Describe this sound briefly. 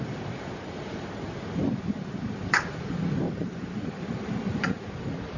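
Low, rumbling wind-like noise on the microphone, with a few sharp clicks scattered through it.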